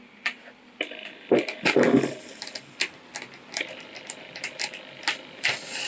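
Hand saddle-stitching a leather knife sheath in a wooden stitching clamp: a run of small clicks and taps from the needles and fingers on the leather and clamp, with a few louder knocks about one and a half seconds in. Near the end the thread hisses for under a second as it is drawn tight through the leather.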